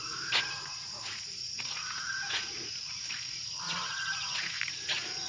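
Steady high-pitched chorus of insects, like crickets, with scattered short chirping calls over it and a few sharp clicks, the loudest about half a second in.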